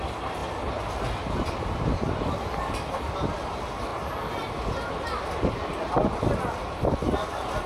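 Passenger train running through a station, heard from on board: a steady rumble with irregular clatter of wheels over rail joints, several sharper clanks near the end, and voices in the background.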